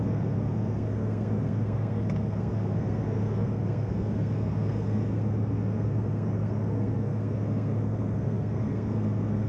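Steady cabin noise of a regional jet airliner in flight: engine and airflow noise from a window seat, with a strong low hum.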